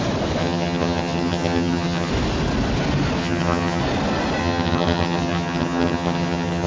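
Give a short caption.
Freight cars of a long mixed freight train (tank cars, covered hoppers, boxcars) rolling past close by: a loud, steady noise of steel wheels on rail, with faint high-pitched wheel squeals now and then.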